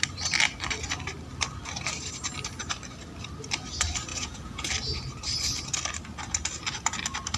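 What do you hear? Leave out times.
Printed card paper model parts handled and bent by hand: irregular soft rustles, crinkles and small sharp clicks and taps.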